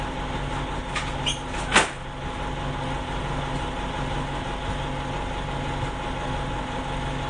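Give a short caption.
A 1989 Gillig Phantom transit bus's Detroit Diesel Series 50 inline four-cylinder diesel running steadily.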